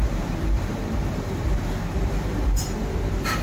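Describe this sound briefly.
Steady low rumble of a commercial kitchen's exhaust hood fan running.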